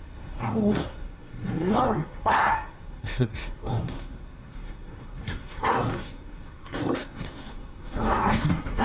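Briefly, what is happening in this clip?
Two dogs play-fighting.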